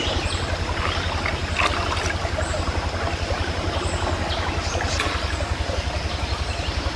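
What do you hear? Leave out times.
Hands rinsing vegetables in shallow stream water: irregular splashing and dripping.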